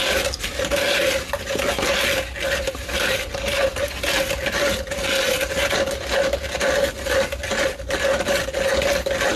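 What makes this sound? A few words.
stirring stick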